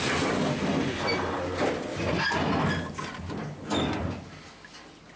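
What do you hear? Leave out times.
Mine transport carrying miners underground, rattling and clattering with a steady low hum and many sharp metal clanks.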